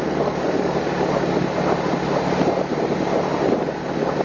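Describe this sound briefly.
Motorcycle engine running at a steady cruise, mixed with heavy wind and road noise on the bike-mounted microphone.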